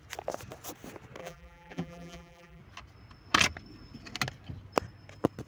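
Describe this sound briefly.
Plastic fuse box cover under a car's dashboard being handled and taken off by hand: a series of light clicks and knocks.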